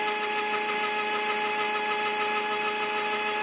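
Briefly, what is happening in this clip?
Spindle of a homemade four-axis CNC machine running with a steady, unchanging whine as a 6 mm two-flute flat end mill cuts a wooden sphere turning on the rotary axis.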